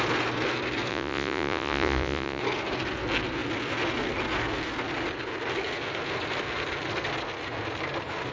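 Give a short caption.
Steady noise heard from inside a moving car in a heavy rainstorm: rain on the car and tyres on the wet, flooded road.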